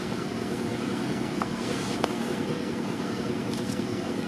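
Steady low engine hum that does not change through the whole stretch, with a few faint clicks on top.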